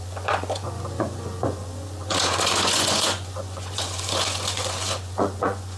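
A deck of tarot cards being shuffled by hand: a few light taps, then two longer bursts of shuffling about two and a half and four and a half seconds in, over a steady low hum.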